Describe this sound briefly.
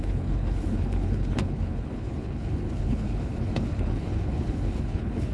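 Road noise heard inside a moving car's cabin: a steady low rumble of engine and tyres on a wet road, with a few faint clicks here and there.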